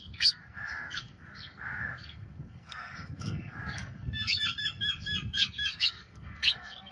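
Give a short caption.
House sparrows chirping busily, many short sharp chirps overlapping. Harsher squawking calls come in several bursts.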